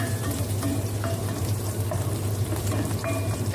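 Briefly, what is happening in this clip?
Chopped garlic and onions sizzling in hot oil in a pot, while a spatula stirs them, scraping and knocking against the pot at irregular moments. The onions and garlic are being browned.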